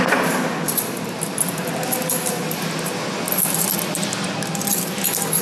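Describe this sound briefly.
Metal clinking and jingling as a padlock and chain rattle against a brass door bolt.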